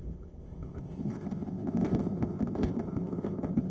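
Rumbling and rustling handling noise from the recording phone being picked up and turned, with a run of small clicks and knocks; it swells about a second in.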